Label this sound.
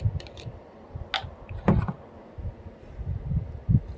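pouring soda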